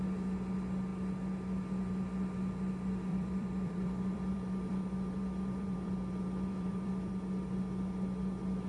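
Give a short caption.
Cabin drone of a CRJ-200 taxiing, its two rear-mounted GE CF34 turbofans at idle: a steady hum with a faint high whine.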